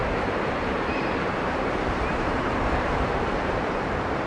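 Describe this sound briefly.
A Bombardier Q400's twin Pratt & Whitney PW150A turboprops running steadily at low power as the aircraft rolls slowly along the runway.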